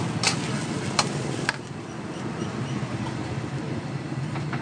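Four sharp knocks, roughly half a second apart, in the first two seconds, over a steady low hum of background noise.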